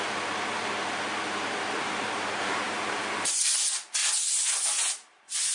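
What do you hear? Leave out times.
Compressed-air blow gun hissing in three loud blasts.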